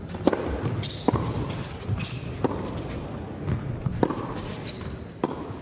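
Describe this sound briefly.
A tennis ball knocking in an indoor arena.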